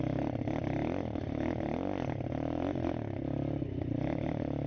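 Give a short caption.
Malcor XZF 140 pit bike's four-stroke single-cylinder engine running under way on a rough dirt trail, its revs rising and falling with the throttle.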